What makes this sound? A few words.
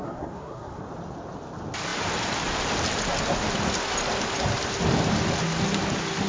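thunderstorm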